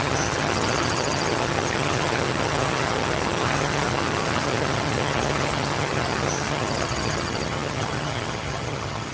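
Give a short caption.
A steady rushing noise, like a stream or wind, with a few faint short high chirps.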